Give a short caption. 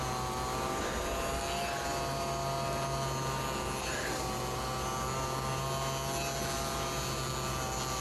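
Small handheld red-light massage device humming steadily, its several tones wavering slightly in pitch.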